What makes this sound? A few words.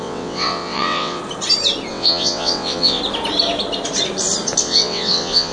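canary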